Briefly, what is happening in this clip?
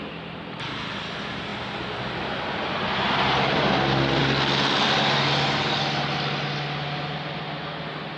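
A road vehicle passing by.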